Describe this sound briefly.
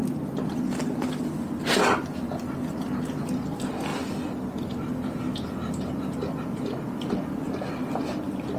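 A Doberman chewing a whole raw chicken: wet, smacking chewing with small crackles of meat and bone.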